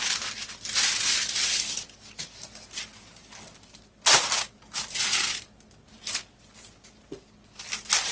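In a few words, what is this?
tissue paper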